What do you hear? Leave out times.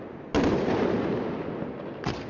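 Fireworks display fired by Pirotecnia Valenciana.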